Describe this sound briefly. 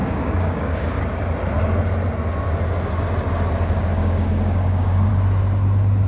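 Heavy diesel trucks driving past one after another, engines running under load with tyre and road noise.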